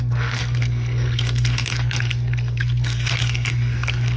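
Clear plastic protective film on a diamond-painting canvas crinkling in irregular little crackles as hands smooth and handle it, over a steady low hum.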